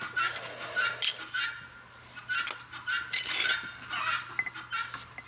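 Sharp metallic clinks of tongs against a metal muffin-tin casting mold, the loudest about a second in, with a couple more a little later. A quick, regular chirping, about three a second, runs underneath.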